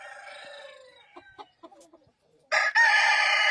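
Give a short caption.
Roosters crowing.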